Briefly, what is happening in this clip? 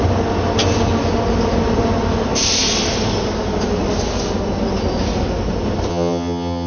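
Cab interior of a GO Transit EMD F59PH diesel locomotive rolling through station trackwork: a steady low engine drone under wheel-and-rail rumble.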